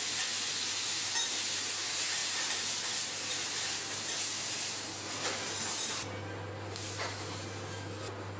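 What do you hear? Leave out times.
Food sizzling on a hot steel teppanyaki griddle.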